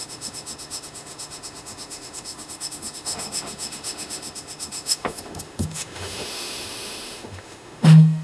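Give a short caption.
Very fine metal file scraping in short repeated strokes across hardened white epoxy filler on the rim of a porcelain vase, levelling the fill with the surrounding surface.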